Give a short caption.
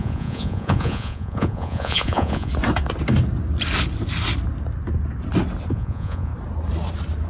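Wooden drawers sliding and knocking, with tools and plastic cases being handled: several sharp knocks and clatters among stretches of rubbing and sliding, over a low steady background hum.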